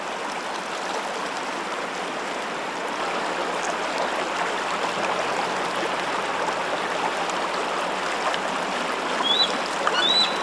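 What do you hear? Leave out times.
Steady rush of flowing water.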